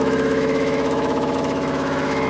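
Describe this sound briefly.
Cylinder-head resurfacing machine running with a steady hum as its wheel cuts across the face of a four-cylinder diesel cylinder head under a coolant spray.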